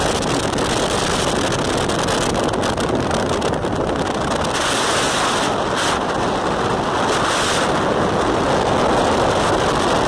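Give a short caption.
Steady wind rush over the microphone from a motorcycle riding at road speed, with the bike's running and tyre noise blended underneath.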